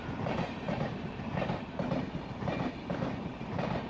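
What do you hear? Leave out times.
Long passenger train hauled by a WAP-7 electric locomotive running through.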